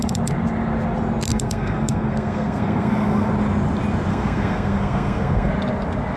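Steady outdoor background rumble with a low hum that fades about halfway, and a few light handling clicks and knocks, most of them in the first two seconds.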